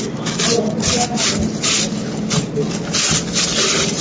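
Hands kneading and squeezing borax-activated clear PVA glue slime, making irregular wet squishes and crackles, two or three a second, loudest about three seconds in. A faint steady hum runs beneath.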